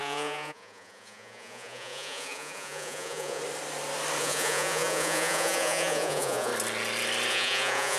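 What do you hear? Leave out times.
Rally car engines revving hard through the gears, pitch climbing and dropping as the drivers accelerate, shift and lift off. The sound cuts abruptly between cars several times.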